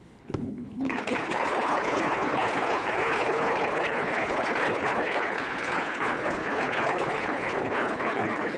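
A single sharp knock, then an audience starts applauding about half a second in: dense, steady clapping.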